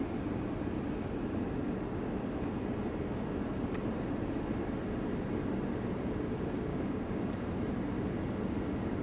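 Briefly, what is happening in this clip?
A steady, even rushing noise on a large ship's upper deck.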